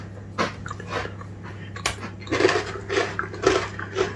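A person chewing a mini red bean cracker with the mouth closed, giving faint crunching chews about twice a second.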